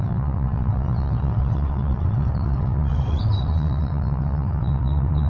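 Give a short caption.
Several birds chirping and trilling at intervals over a steady low background rumble.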